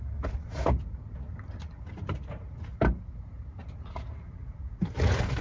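A door in a camper van being opened: a click about a second in and a sharper knock about three seconds in, then a short rushing scrape near the end.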